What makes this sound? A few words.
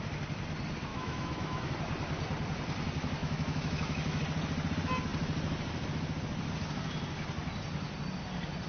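bus engine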